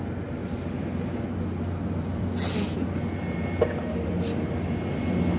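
NJ Transit passenger coaches rolling past at close range: a steady rumble of steel wheels on rail under a low hum. There is a brief hiss about two and a half seconds in and a single sharp click about a second later.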